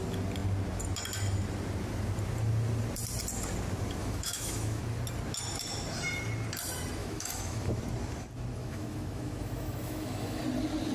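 A steel wrench clinking against the bolts and body of a lathe's four-way tool post as the tool bolts are worked, with sharp metallic clinks scattered through the first two-thirds over a steady low hum.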